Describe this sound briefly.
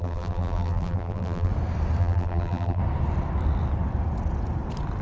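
Cat purring steadily while being stroked.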